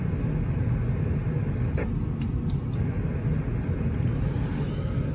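Steady low rumble of room background noise, with a few faint clicks.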